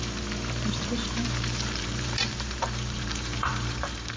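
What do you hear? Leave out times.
Flour-coated perch fillets frying in oil in a pan, a steady sizzle, with metal forks clinking against the pan as the fillets are turned.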